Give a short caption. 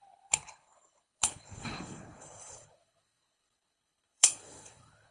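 Large tailor's shears cutting blouse fabric: several sharp snips of the blades closing.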